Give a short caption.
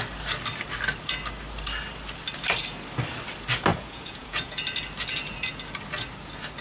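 A CPU fan-heatsink cooler being handled and seated on a motherboard's processor socket: scattered small clicks and clinks of metal and plastic.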